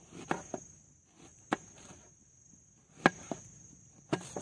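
Kitchen knife slicing through an onion and knocking on a plastic cutting board: about six short, sharp chops, the loudest a little over three seconds in.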